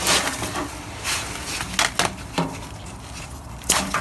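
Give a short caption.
Scattered sharp plastic clicks and knocks.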